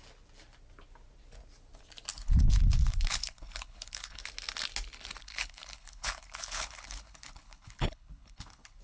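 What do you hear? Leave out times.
The gold foil wrapper of a trading-card pack being torn and crinkled open by hand, with scattered rustles and clicks.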